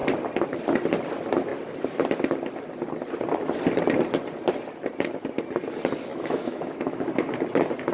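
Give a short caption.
Many fireworks and firecrackers going off across a town at once: a constant din of distant bangs and crackling, with sharp individual reports scattered densely throughout.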